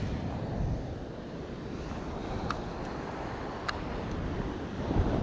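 Wind buffeting the microphone over a steady wash of surf, with two faint short ticks around the middle and a brief low thump about five seconds in.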